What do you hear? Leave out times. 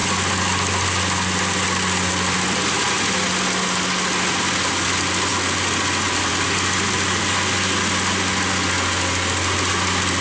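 Kubota rice combine harvester running steadily as it cuts and threshes rice: a constant low engine drone under an even mechanical hiss.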